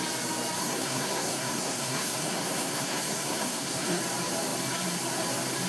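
Rottler H75A CNC honing machine honing a cylinder bore of a GM small-block engine: a steady, even hiss of the hone at work, with a faint hum.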